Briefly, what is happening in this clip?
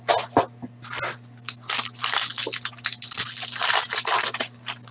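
Cardboard trading-card box being torn open and its foil-wrapped card packs pulled out and ripped: repeated bursts of tearing and crinkling with a few sharp clicks. A faint steady hum runs underneath.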